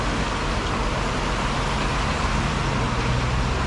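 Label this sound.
crossing bell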